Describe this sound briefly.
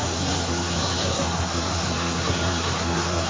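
Steady low rumble of wind buffeting the microphone outdoors, with a few faint high chirps now and then.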